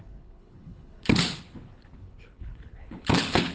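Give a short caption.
Airsoft gunfire in a small indoor space.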